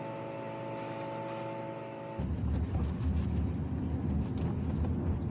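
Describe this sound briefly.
A steady hum with several held tones.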